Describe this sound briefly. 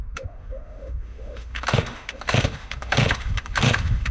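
Stihl MS 362 chainsaw being pull-started.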